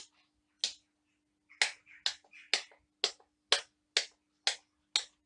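Illuminated switches on a halogen-bulb load bank being flicked one after another, a sharp click about every half second, as the bulb banks are switched on and off in turn. A faint steady hum runs underneath.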